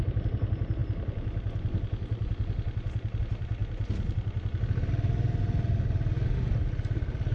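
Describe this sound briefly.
Motorcycle engine running while riding, its pitch rising and falling several times as it speeds up and eases off.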